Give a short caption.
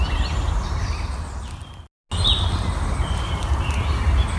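Songbirds singing outdoors.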